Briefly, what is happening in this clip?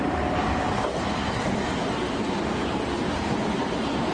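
Nankai electric train passing through at speed.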